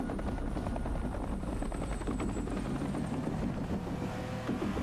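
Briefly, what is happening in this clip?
Police helicopter rotor chopping steadily overhead.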